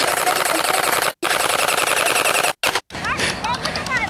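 Splatrball gel ball blaster firing in a rapid, evenly spaced stream of shots, cut off twice briefly and stopping about three seconds in. Voices shouting near the end.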